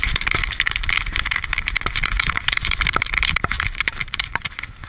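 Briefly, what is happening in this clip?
Mountain bike descending a rocky forest trail: tyres rolling and clattering over rocks and roots, with frequent knocks and rattles from the bike.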